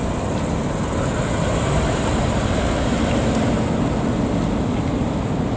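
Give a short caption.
Steady outdoor traffic rumble with wind noise on the microphone, with no single distinct event.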